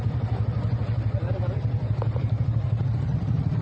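An engine running steadily close by: a constant low drone with a fast, even pulse that does not rise or fall.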